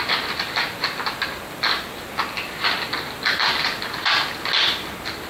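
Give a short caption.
3x3 Rubik's cube being turned by hand.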